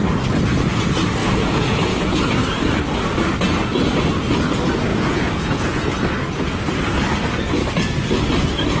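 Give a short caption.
Freight cars of a CN train, covered grain hoppers among them, rolling steadily past, with the clacking of steel wheels over the rails.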